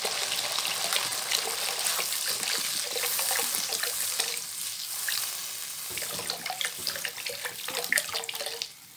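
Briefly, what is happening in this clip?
Water poured in a steady stream into cooked masala in a wok, splashing while a silicone spatula stirs.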